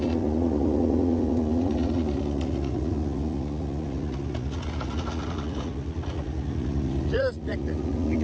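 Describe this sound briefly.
Ford Mustang GT350-based race car's V8 idling steadily as the car rolls down a trailer ramp, its exhaust smoking.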